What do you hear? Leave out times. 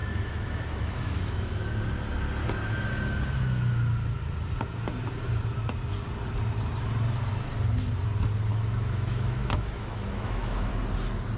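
Road traffic running steadily, a constant low rumble of passing vehicles, with a few sharp light taps standing out here and there.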